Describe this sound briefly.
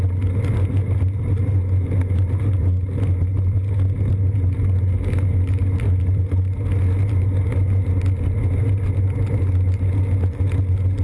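Loud, steady low rumble of a bicycle riding on wet pavement, picked up through a seat-post-mounted GoPro Hero 2: road vibration and wind noise, with no breaks or sudden events.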